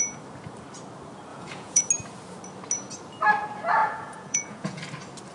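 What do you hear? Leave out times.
Wind chime of metal tubes, seashell crescent moons and a glass ball tinkling in the breeze.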